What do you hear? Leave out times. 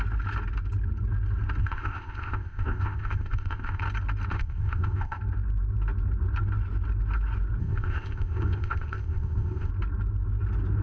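1997 Hyundai Excel's SOHC four-cylinder engine running hard under load, heard from inside the rally car's cabin, with steady road noise and many short knocks and ticks scattered through it.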